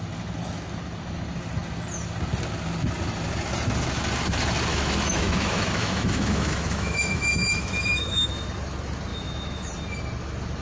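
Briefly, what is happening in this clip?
City bus drives past close by.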